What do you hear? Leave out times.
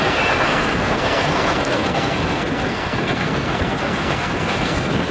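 Freight train of loaded flatcars rolling past, with a steady noise of steel wheels on rail.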